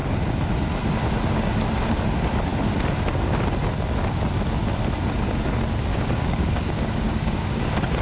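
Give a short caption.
Five Suzuki 250 hp V6 four-stroke outboard motors running together at speed, a steady loud drone mixed with the rush of the wake. Heavy wind buffets the microphone throughout.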